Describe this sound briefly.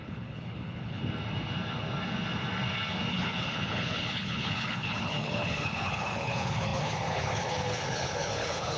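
Boeing 757-232's twin Pratt & Whitney PW2037 turbofans at takeoff thrust as the jet accelerates down the runway, lifts off and climbs away.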